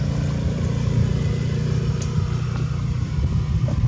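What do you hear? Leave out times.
Steady low hum of a running engine, with a few faint clicks over it.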